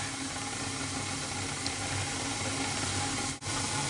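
Natural-gas furnace's atmospheric burners firing with a steady rushing hiss and a low hum, the blower disconnected so the heat exchanger heats up to trip the high-limit switch. The sound breaks off for an instant about three and a half seconds in.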